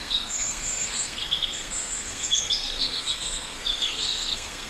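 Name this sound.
bird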